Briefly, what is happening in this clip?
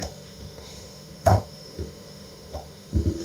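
A few faint, scattered soft taps and knocks as tomato quarters are dropped into a plastic blender chopper bowl.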